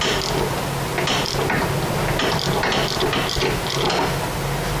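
Socket ratchet clicking in short, uneven bursts as it is worked slowly back and forth, backing a sway bar link nut off its stud while a Torx bit holds the stud from turning.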